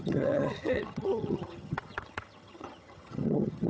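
A person's voice for about a second and a half, its pitch rising and falling, followed by a few sharp clicks and a burst of rustling noise near the end.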